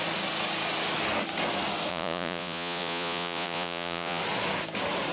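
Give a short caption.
Truck-mounted carpet cleaner's extraction wand running over carpet, its suction rising and falling with each stroke.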